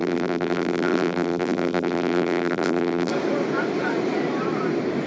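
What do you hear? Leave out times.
WMATA Kawasaki 7000-series metro car running at speed, heard from inside the car: a steady, loud rumble of wheels and running gear on the rails that holds even throughout.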